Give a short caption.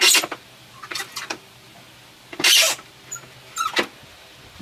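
A clear plastic container scraping and creaking as it is handled and worked with wire.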